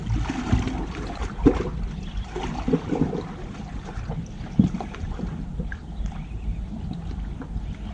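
Small waves lapping and sloshing against a rocky shore, with two sharp knocks, one about one and a half seconds in and another about four and a half seconds in.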